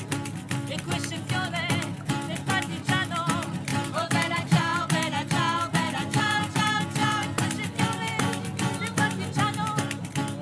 Boulevard Jules Michelet, Toulouse, France - Antoinette Cremona play live Bella Ciao
Bella Ciao
Antoinette Cremona live at ST Aubin Market
France métropolitaine, France, 24 April